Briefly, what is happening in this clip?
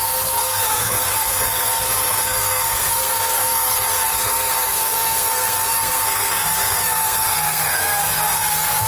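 Handheld electric drill running steadily with a motor whine while drilling up into a melamine-covered particle board shelf.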